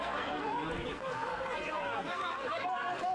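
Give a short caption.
Several voices shouting and calling over each other at a football match.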